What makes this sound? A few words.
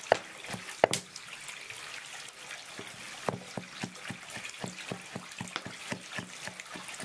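knife chopping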